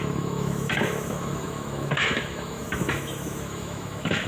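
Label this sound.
coconut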